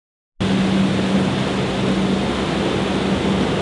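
Silence, then about half a second in a personal watercraft's engine is heard running at a steady pitch over rushing, churning white water.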